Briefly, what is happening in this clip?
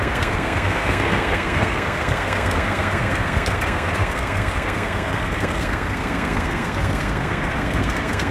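Heavy rain falling in a steady rush, with cars splashing through deep floodwater on the road.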